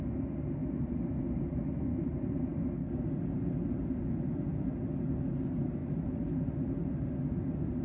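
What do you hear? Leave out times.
Steady cabin noise of a Boeing 737-800 in cruise, heard inside the cabin: a constant low rumble of the CFM56 engines and airflow.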